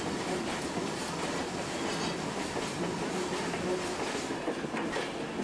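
Railroad car wheels rolling on the track, a steady rumbling clatter with occasional clicks.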